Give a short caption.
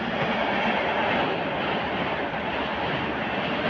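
Passenger train approaching and crossing a steel-girder river bridge.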